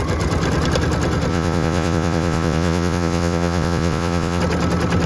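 Dreamweaver XE sewing and embroidery machine stitching a tack-down line in the hoop: a steady, fast, even rattle of needle strokes.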